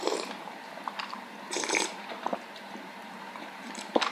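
A person drinking from a cup: two short, soft drinking sounds about a second and a half apart, then a few faint mouth clicks.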